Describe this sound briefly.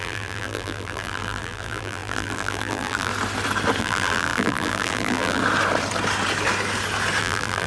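G scale electric model tram running along garden railway track, its wheel and motor noise growing louder as it nears and passes close, with scattered clicks over the rails.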